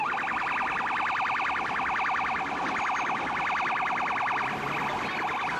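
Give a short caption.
UK police car siren on a BMW 3 Series estate patrol car, switching tones.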